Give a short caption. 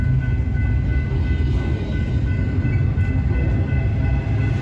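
Double-stack container flatcars of a Norfolk Southern freight train rolling past close by: a steady low rumble of steel wheels on rail, with a thin steady high squeal over it.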